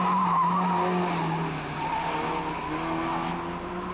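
BMW E30 cornering hard through a cone slalom, its tyres squealing in a warbling note over the engine's steady drone. The squeal is loudest in the first second or so, then fades while the engine keeps running.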